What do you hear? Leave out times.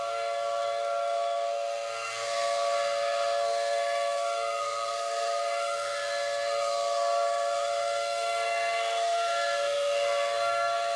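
ACA Allertor 125 rotating siren with a 10/12-port rotor sounding a steady alert: a loud held two-tone chord. It swells and fades as the horn turns.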